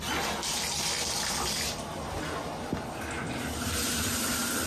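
Shower turned on with its single-lever valve: water starts spraying from the handheld shower head almost at once and runs steadily onto the tiled stall. A single brief click about three seconds in.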